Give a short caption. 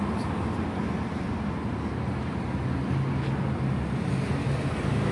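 Steady city-street traffic noise, with a car's engine running as it passes close by late on.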